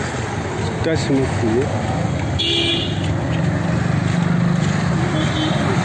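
Roadside traffic noise with a short vehicle horn toot about two and a half seconds in, then the low hum of a vehicle passing on the road.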